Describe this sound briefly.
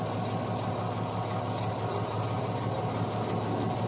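Heavy diesel engine of a crane running steadily while it holds and lifts a suspended conveyor section.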